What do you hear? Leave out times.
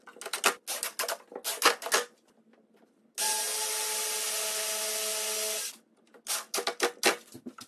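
DeWalt cordless drill driving screws into the wooden chair frame.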